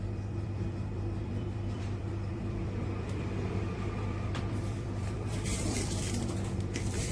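Steady low electrical hum of a running appliance, with a few light clicks; from about four and a half seconds in, brushing and rubbing noise as a hand handles the phone close to its microphone.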